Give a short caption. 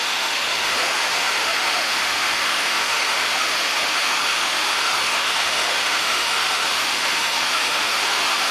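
Steam locomotives hissing.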